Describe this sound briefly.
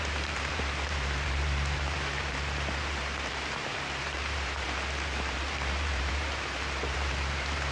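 Steady rain falling on cedar trees and stone paving.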